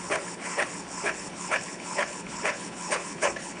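Epson EcoTank L3150 inkjet printer printing a test page, its print-head carriage shuttling back and forth with a short regular stroke about twice a second as the sheet feeds out.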